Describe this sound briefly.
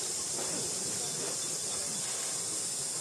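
Steady high hiss of outdoor background noise, with faint, indistinct voices behind it.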